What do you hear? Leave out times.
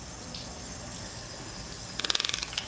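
Kitchen tap running steadily into a steel sink.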